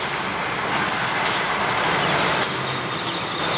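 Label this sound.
vehicle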